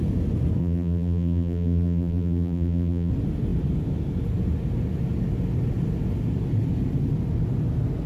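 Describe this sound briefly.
Automatic car wash dryer blowers running, a steady, loud rush of air heard from inside a cargo van.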